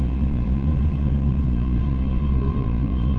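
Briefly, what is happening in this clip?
Inside a Dubai Metro carriage running at steady speed: a steady rumble of the train on the track, with a constant hum of several steady tones from its running gear.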